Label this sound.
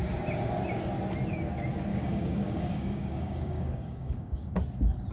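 sander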